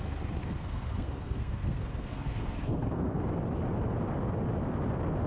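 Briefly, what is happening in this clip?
Motorcycle engine running under way with wind rushing over the microphone.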